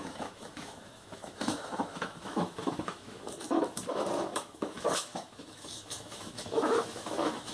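A cardboard box being opened and handled: irregular taps, clicks and scrapes of cardboard, with louder scuffing about three and a half seconds in and again near the end.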